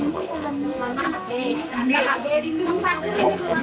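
Several people talking at once, overlapping voices too indistinct to make out. A low steady hum comes in about three seconds in.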